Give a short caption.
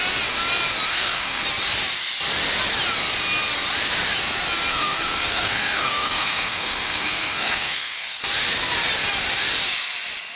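Angle grinder with an abrasive disc grinding the steel edge of a forged hot cut hardy held in a vise: a high whine that wavers in pitch as the disc bears on the work, stopping and restarting a few times.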